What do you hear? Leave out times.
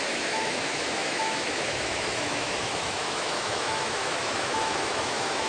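Steady rushing of water pouring down a stepped stone dam spillway into a pool.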